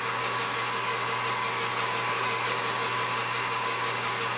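Metal lathe running with a steady whine while a hand file is worked against the spinning steel pin in its chuck.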